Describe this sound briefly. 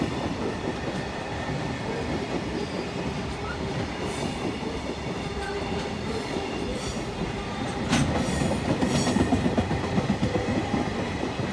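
Empty container flat wagons of a freight train rolling past, a steady rolling noise with wheels clicking over rail joints.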